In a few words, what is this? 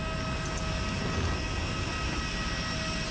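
jet engine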